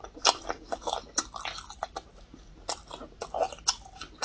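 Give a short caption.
A man chewing breaded fried pork cutlet close to the microphone: irregular crunches and wet mouth clicks, with a few louder bites spread through.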